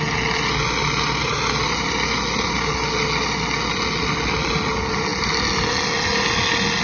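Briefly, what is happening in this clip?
Pressure washer's engine running steadily under load while a spinning surface cleaner blasts pressurized water onto paver stones, a continuous hiss of spray over the engine's steady drone.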